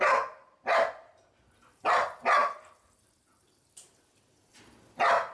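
Six short, loud animal calls, most of them in quick pairs.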